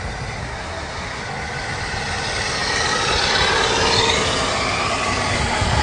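Radio-controlled T-28 Trojan scale model plane flying a low pass, its motor and propeller drone growing louder toward the middle, with the pitch bending up and then down as it goes by.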